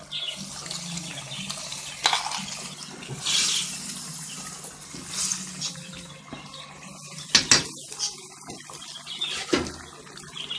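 Tomato sauce simmering in a metal pot as dry rice is poured into it, a wet bubbling hiss. Two sharp knocks against the pot come near the end.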